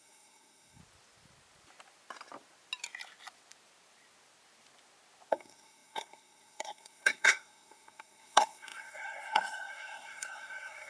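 Several sharp clicks and knocks, the loudest just before the crow. About eight and a half seconds in, a rooster crows: one long held call that drops in pitch at its end.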